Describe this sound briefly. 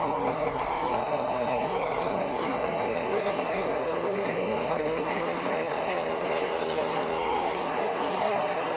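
Diesel pickup truck engine running hard at a steady, near-constant pitch while it drags a truck-pull sled down the track.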